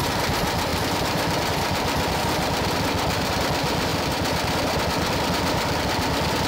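Go-kart engine running steadily at speed, an even fast buzz heard from the kart's own onboard camera, mixed with a steady rushing noise.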